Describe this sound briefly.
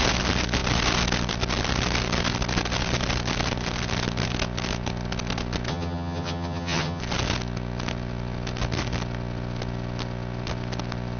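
Steady electrical buzz with dense crackling static and stretches of louder hiss.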